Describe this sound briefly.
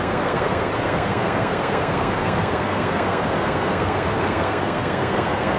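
Waterfall cascading over rock ledges: a steady, even rush of falling water.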